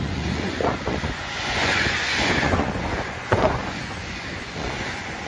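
Freight train of wagons carrying road trailers running past at speed: a steady rush of wheels on rail and air. A knock comes about half a second in and a louder one about three seconds in.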